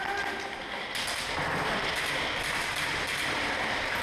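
Irregular sharp snaps and clicks, about a dozen over three seconds, from airsoft guns firing and BBs striking, over a steady background din.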